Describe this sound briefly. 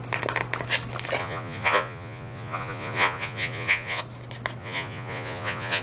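Origami paper crinkling and rustling faintly in the hands as it is folded and creased, in many short crackles, over a faint steady low hum.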